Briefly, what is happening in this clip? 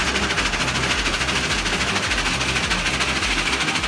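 Stone-crushing plant at work: rock being broken in a crusher and carried on conveyors, a dense, rapid clatter of stone over a low, pulsing machine rumble.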